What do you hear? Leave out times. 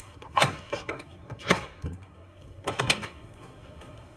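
A 1995 military Humvee's aluminium hood being unlatched and tilted open. A short squeaky creak comes first.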